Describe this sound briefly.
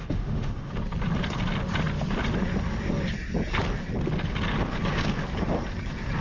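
Mountain bike riding a dirt singletrack: knobby tyres rolling over packed dirt, with steady wind rumble on the bike-mounted microphone and scattered knocks as the bike hits bumps.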